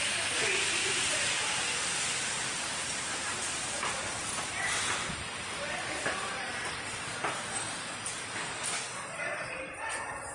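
A steady rushing hiss throughout, with a few scattered footstep taps on stairwell steps and faint voices.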